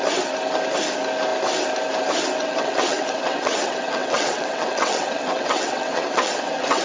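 Power hacksaw cutting through a metal spacer under coolant drip: the blade rasps through the work in regular strokes, about one and a half a second, over the steady hum of the machine.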